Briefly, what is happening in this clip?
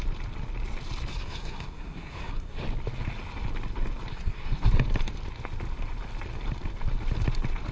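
Giant Stance mountain bike riding fast downhill on a rough dirt trail: wind rushing over the microphone and tyres rolling over dirt and rock, with irregular knocks and rattles from the bike over bumps.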